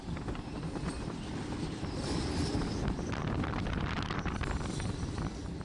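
Passenger train running across a steel girder bridge: a steady heavy rumble of wheels on the rails, overlaid with rapid clicking and clanking of the wheels over rail joints. There is a sharp knock about two and a half seconds in, and a brighter hissing stretch through the middle.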